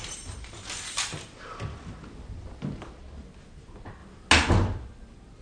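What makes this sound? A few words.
door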